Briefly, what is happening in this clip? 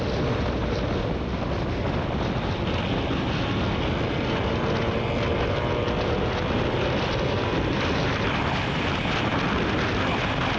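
A vehicle travelling at highway speed: a steady rush of wind across the microphone over the engine's drone, whose pitch drifts slowly up and down.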